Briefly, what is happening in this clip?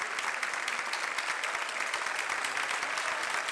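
Concert-hall audience applauding, loud and steady.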